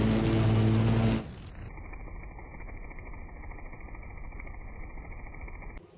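Small gasoline engine of lawn-cutting equipment running at high speed while cutting grass, loud for about the first second and a half. It then drops to a quieter, muffled rumble.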